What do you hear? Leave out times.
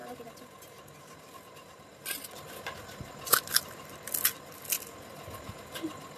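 Steady low background hum with faint distant voices.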